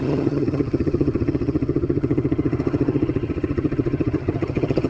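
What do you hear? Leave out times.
Husqvarna 701's big single-cylinder engine running loud through an Akrapovic exhaust with the dB killer removed, revving up and down under way.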